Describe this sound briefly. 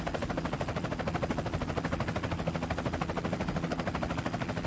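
Trophy truck's V8 engine running hard over desert whoops: a loud, steady, rapid crackling exhaust note.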